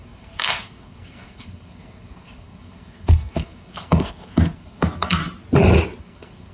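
An ice cube knocking and skittering on a hardwood floor as a golden retriever puppy paws at it and mouths it: one sharp knock about half a second in, then a quick run of clicks and knocks, ending in a short scrape.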